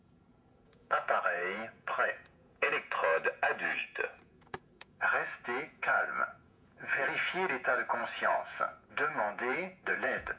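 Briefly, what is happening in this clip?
ZOLL AED Plus defibrillator, just powered on, speaking its recorded French voice prompts through its small built-in loudspeaker in a thin, tinny voice.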